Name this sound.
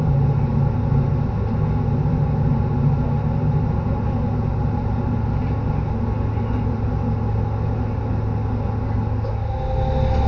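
boat engine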